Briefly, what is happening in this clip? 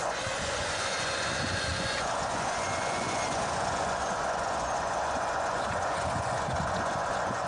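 Simulated diesel engine idling from a Huina 1593 RC excavator's built-in sound module.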